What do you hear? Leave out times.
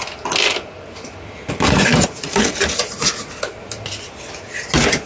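Short rustles and small clicks of jewelry and its packaging being handled on a table: a few separate bursts.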